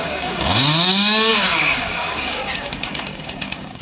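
Chainsaw engine revved once, its pitch rising steeply and falling back about a second later, then dropping away toward idle.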